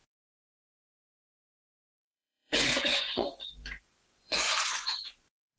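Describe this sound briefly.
A person coughing and clearing their throat in short bursts.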